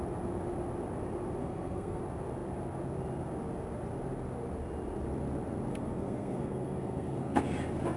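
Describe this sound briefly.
Interior sound of a 2009 New Flyer DE40LF diesel-electric hybrid bus on the move. Its Cummins ISL diesel and Allison EP40 hybrid drive hum steadily over a low road rumble.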